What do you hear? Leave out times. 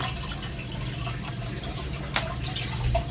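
A few faint clicks and light handling noises from a plastic Blu-ray case being handled, over a low steady hum.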